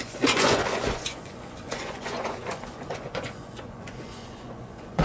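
Plastic vacuum bag of sous-vide cooked ribs crinkling as it is handled and opened, in irregular bursts, with a sharp knock near the end.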